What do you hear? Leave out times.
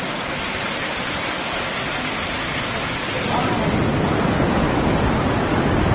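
Steady rush of a small waterfall spilling over rocks.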